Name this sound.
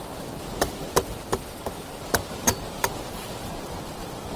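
wood knocking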